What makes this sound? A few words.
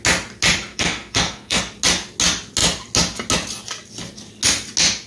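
hammer on anvil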